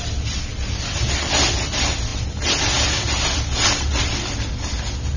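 Thin plastic carrier bag crinkling and rustling as it is handled and opened, in uneven bursts, the loudest about one and a half, two and a half and three and a half seconds in.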